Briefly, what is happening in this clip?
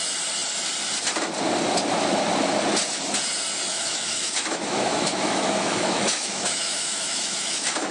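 Automatic woven-sack bag-making machine running, its rollers and belts feeding the fabric under a steady loud clatter.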